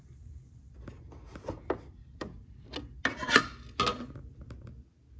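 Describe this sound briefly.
Hard plastic clicking and scraping as the side panel of a Playmobil Enterprise toy's engineering hull is taken off and handled: a string of sharp clicks.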